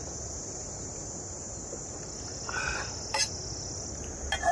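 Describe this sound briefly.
A steady, high-pitched chorus of insects such as crickets chirring in the surrounding vegetation.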